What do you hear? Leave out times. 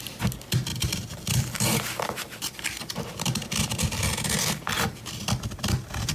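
Utility-knife blade shaving a hard dried cake of cleaning paste, a run of irregular short scraping strokes as the chalky surface crumbles off, with a few sharper clicks.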